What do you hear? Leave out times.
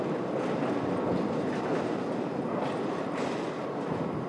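Tees Transporter Bridge in motion, its gondola hung from a trolley that runs on rails along the top span.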